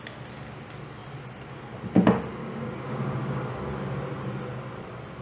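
A few faint clicks, then a loud double knock a little over one and a half seconds in as a hot glue gun is set down on a tabletop, followed by a soft rushing noise that swells and fades over a steady low hum.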